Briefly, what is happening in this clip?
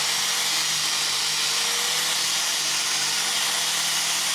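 Electric angle grinder with a thin zip-cut disc running at steady speed while cutting through PVC pipe.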